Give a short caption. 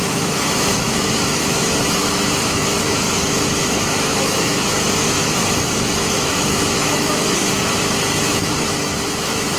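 Loud, steady din of small petrol engines, lawnmowers among them, running at full throttle without a break, over a dense hiss.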